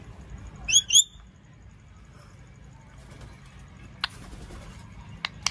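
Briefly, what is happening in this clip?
Indian ringneck parakeets calling in short sharp screeches and chirps, some as quick falling whistles.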